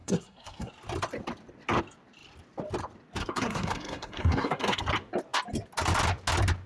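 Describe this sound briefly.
Wood chisel being struck over and over to cut a lock mortise in the edge of a wooden door: irregular sharp knocks, with scraping as the chisel pares and prises out wood between the blows.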